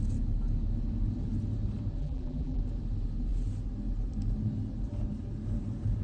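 Steady low road rumble and engine noise inside the cabin of a moving passenger van.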